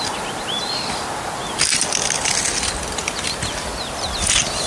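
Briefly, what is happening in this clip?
Irregular crunching steps on loose lava rock.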